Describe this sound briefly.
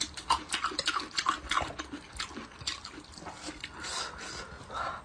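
Close-miked eating sounds: wet chewing, lip smacking and noodle slurping, a dense run of irregular clicks and squelches with a few louder, longer moments.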